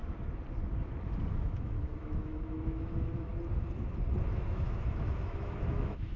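Wind buffeting the microphone, a loud, steady rumble, with a faint steady hum underneath; it eases briefly about six seconds in.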